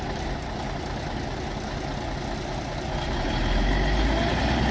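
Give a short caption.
1978 Autocar truck's 400 Cummins diesel engine running at idle while the air system builds pressure to release the brakes.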